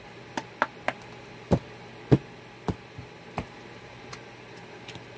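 A tarot deck being shuffled by hand: a string of irregular, sharp card taps and slaps, about a dozen, coming less often toward the end.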